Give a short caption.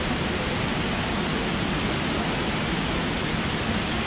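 Indoor fountain: a steady, even rush of water falling into a stone basin.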